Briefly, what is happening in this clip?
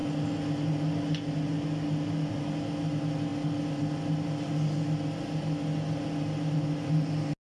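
Lathe running steadily, a constant machine hum with a low double tone.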